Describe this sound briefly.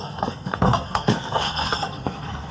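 Footsteps scuffing and stamping on bare dirt.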